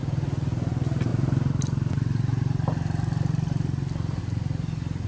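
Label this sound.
vehicle engine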